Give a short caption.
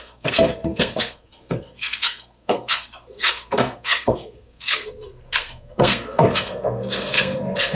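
Handheld vegetable peeler scraping the skin off an apple.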